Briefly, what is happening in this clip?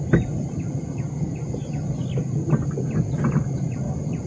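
River ambience at dusk: scattered bird calls over a steady high hiss. A few sharp knocks come from fishing gear being handled in an aluminium boat.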